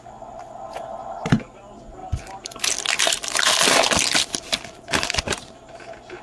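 A foil baseball-card pack torn open by hand, the wrapper crinkling loudly for about two seconds, after a single thump about one and a half seconds in. A few short crackles follow a little later.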